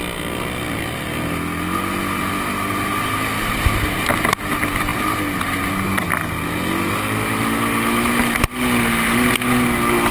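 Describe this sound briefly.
Honda sport quad's engine running under throttle on sand.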